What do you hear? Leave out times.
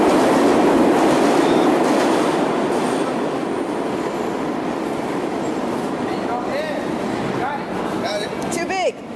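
Subway train passing through the station.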